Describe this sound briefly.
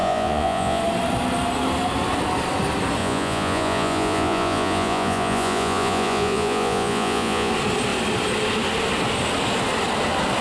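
Keihan electric train accelerating away from the station, its traction motors whining in several tones that climb slowly as it gathers speed, over the running noise of wheels on rails.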